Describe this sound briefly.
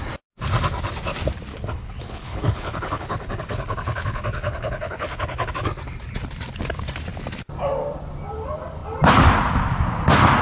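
A pack of rabbit dogs barking and yipping as they run a rabbit.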